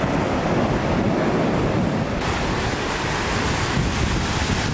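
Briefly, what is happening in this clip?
Ocean surf breaking and washing around the legs in the shallows, with wind buffeting the microphone. The mix changes abruptly several times.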